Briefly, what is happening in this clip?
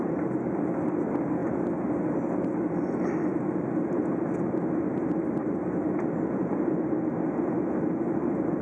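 Cabin noise of a Boeing 737-800 in flight, heard from a seat over the wing: the drone of its CFM56-7B turbofan engines mixed with the rush of air past the fuselage, a steady low rushing hum.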